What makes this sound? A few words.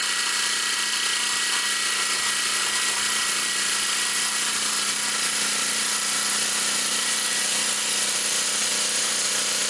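jigsaw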